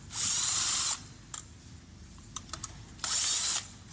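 Power drill with a hex bit running in short bursts, three main runs, backing out a bolt on an electric scooter's folding and stand assembly. There are small clicks between the runs.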